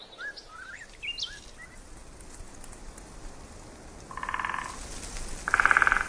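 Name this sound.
frog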